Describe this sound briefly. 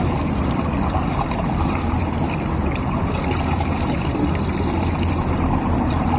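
Swimming-pool water lapping and sloshing right at the microphone, held at the water's surface: a steady rushing, gurgling noise.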